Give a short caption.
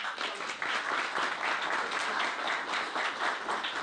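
A small audience laughs briefly.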